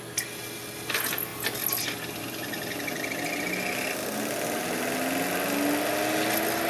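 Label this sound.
laserdisc player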